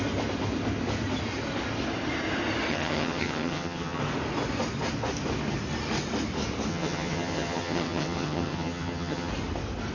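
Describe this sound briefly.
Double-stack intermodal freight train's container-laden well cars rolling past close by, a steady rumble with the wheels clicking over the rail joints.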